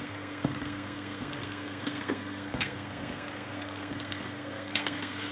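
Steel ladle stirring a thick fish curry in a steel pot, with a few scattered clinks of the ladle against the pot over a steady low hum.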